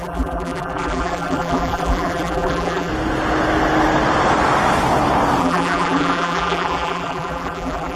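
Boeing 737-300's CFM56-3 turbofan engines at takeoff thrust during the takeoff roll: a broad jet roar that swells as the aircraft passes, loudest about three and a half to four and a half seconds in, then eases. A faint low hum runs under it, dropping slightly in pitch.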